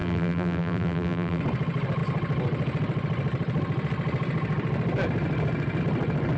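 Engine of a motorized outrigger fishing boat running steadily, a loud, even, fast-pulsing drone.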